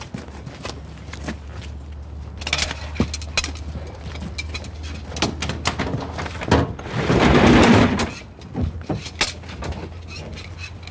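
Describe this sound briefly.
Firefighters running out hoses and raising ladders: scattered clanks and knocks of handled equipment over a low steady hum.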